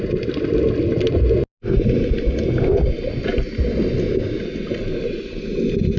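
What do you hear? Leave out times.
Muffled underwater water noise picked up while snorkelling, churning and low, with scattered clicks and knocks.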